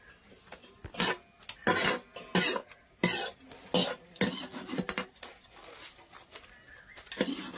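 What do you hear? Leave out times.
A metal spoon clinking and scraping against stainless-steel bowls and a pot, in irregular sharp knocks, as curry is stirred and served.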